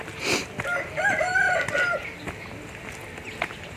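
A rooster crowing once, its call starting about a second in and lasting just over a second.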